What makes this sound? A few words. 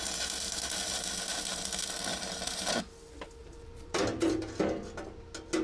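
welder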